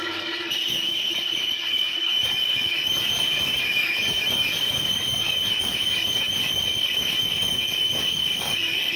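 A metal lathe's cutting tool squealing steadily against a steel truck wheel rim as the rim turns, a high-pitched screech over a grinding hiss of the cut. It gets louder about half a second in and then holds steady.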